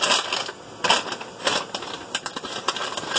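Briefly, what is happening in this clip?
A ration food pouch of dehydrated mashed potatoes being creased and handled in the hand, its stiff packaging crinkling in irregular short crackles.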